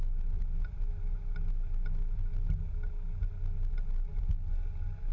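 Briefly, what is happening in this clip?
Land Rover Discovery 2 driving slowly over a gravel track, heard from low beside the rear wheel: a steady low rumble of tyres and running gear.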